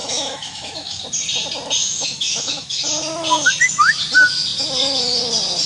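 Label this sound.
animal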